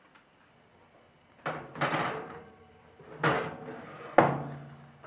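A metal baking tray handled and slid onto an oven rack: scraping clatters about one and a half and three and a half seconds in, then a sharp metallic clank about four and a half seconds in with a short low ring after it.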